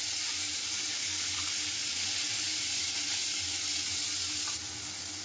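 Masala paste sizzling loudly in hot oil in a kadai as it is stirred with a spatula, a steady hiss with steam rising; the hiss drops a little about four and a half seconds in.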